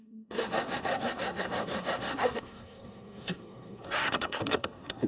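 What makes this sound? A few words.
hand saw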